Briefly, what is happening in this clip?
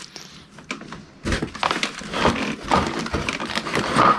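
Rummaging through a storage cupboard of RC buggy tyres: scattered crinkling and rustling of packaging with light knocks as tyres are pulled out and handled.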